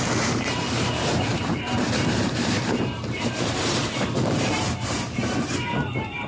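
Rustling and scratching of a drawstring gift bag being opened by hand and a soft gift in a white plastic bag being pulled out.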